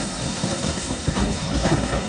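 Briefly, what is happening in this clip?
Steam locomotive approaching, its steam hiss growing steadily louder as it draws near and passes close.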